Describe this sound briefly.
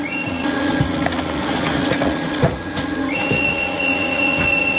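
Recycling-plant machinery handling crushed aluminium cans: a steady mechanical hum with a high whine, with the cans clattering and knocking at irregular moments.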